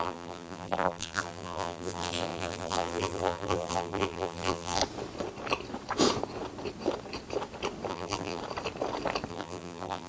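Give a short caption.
Close-miked biting and chewing of a steamed dumpling (mandu), with irregular wet clicks and smacks of the mouth throughout.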